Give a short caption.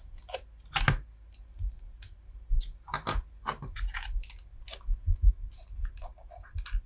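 Small folding scissors clicking and a foil booster-pack wrapper crinkling as the pack is cut open and the tightly packed trading cards are handled. It comes as an irregular run of sharp clicks and crackles.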